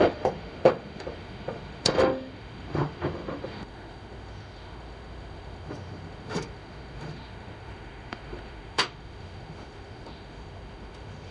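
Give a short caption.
Metal-on-metal clinks, knocks and scrapes from a screwdriver and the metal parts of a boiler water-level control being taken apart by hand.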